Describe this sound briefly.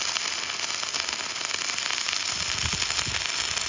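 Stick welding arc burning a 3/32 in. 7014 electrode run on DCEN: a steady crackling hiss, broken by louder irregular pops.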